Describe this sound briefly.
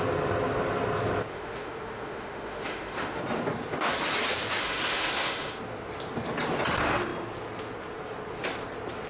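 Kitchenware being handled.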